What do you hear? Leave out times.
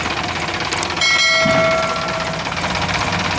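Diesel engines of a tractor and a backhoe loader running steadily.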